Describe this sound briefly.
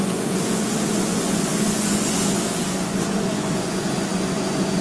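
Excavator's diesel engine running steadily while its bucket tips gravel into the trench.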